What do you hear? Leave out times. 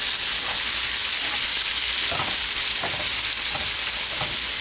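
Food frying in hot oil in a pan.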